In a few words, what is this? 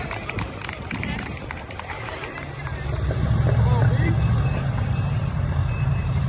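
vehicle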